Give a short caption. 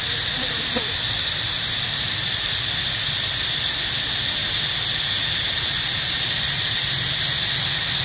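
Steady high-pitched drone of insects calling.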